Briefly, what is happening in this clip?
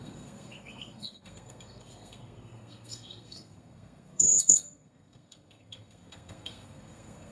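Male blue-crowned hanging parrot (serindit) calling.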